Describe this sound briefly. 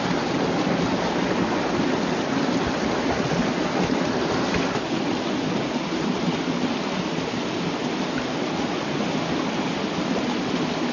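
Running water flowing steadily, a continuous even rush.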